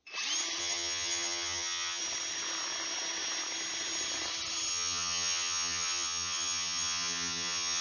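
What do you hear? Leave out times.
Cordless drill spinning a wire brush wheel against the threads of a brake caliper bracket bolt clamped in a vise, scrubbing the threads clean.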